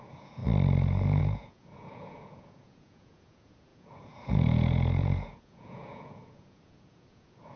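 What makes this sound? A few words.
snoring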